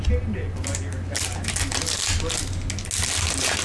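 Foil wrapper of a 2014 Bowman Chrome card pack crinkling and tearing as it is ripped open by hand. The crackling starts about a second in and grows louder toward the end.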